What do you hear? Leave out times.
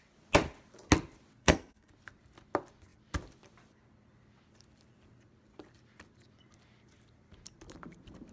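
A hand slapping a blob of slime on a wooden table.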